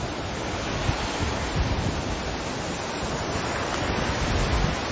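Sea surf washing steadily, with an uneven low wind rumble on the microphone; the wash swells a little about four seconds in.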